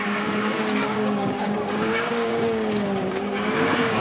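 Banger racing car engine held at high revs, a steady engine note that wavers slightly in pitch over a rough, noisy wash, growing noisier about three and a half seconds in.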